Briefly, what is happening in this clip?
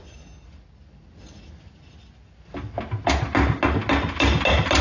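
Metal casting gear being handled.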